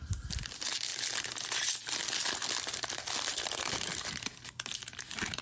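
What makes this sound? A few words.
card pack wrapper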